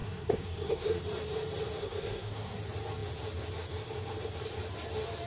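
Handheld eraser scrubbing a whiteboard clean in quick back-and-forth strokes, a steady rubbing hiss. A short knock comes at the very end.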